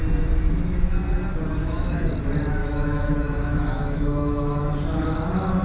台北市中山區圓山里 - Standing next to the temple
Standing next to the temple, Temple chanting voices, Aircraft flying through, Birds singing, Binaural recordings, Zoom H4n+ Soundman OKM II